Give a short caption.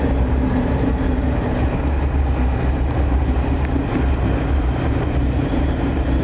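Steady running noise of a high-speed passenger train at speed, heard inside the carriage: a constant low rumble with no clear rail clicks.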